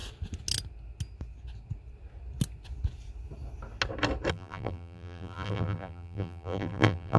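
Socket ratchet clicking as 8mm bolts are loosened, with scattered metallic clinks and taps. Short runs of rapid ratchet clicks come about halfway through and again near the end.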